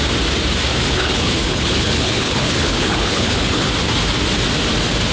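Polishing machines with cloth buffing wheels running, a steady even rushing noise with no change in level.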